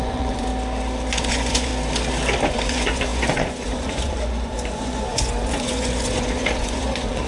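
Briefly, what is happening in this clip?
Bobcat E42 mini excavator's diesel engine running steadily under load, its hydraulics working as the bucket and thumb tear small trees out by the roots. Wood and roots crack and splinter several times over the engine drone.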